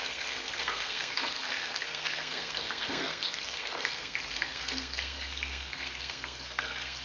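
Batter-coated boneless chicken pieces deep-frying in hot oil: a steady sizzle with constant fine crackling, while a slotted skimmer lifts fried pieces out of the pan.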